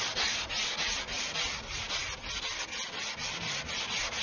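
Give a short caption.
Sanding block with sandpaper rubbed back and forth over the primed door of a pickup truck, in quick even strokes, blocking down the primer and guide coat to find high and low spots.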